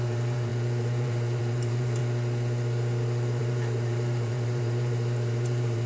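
Metal lathe running at its slowest speed, about 70 RPM, a steady hum with a few faint ticks, while a .308 Winchester chamber reamer is fed by hand into the rifle barrel.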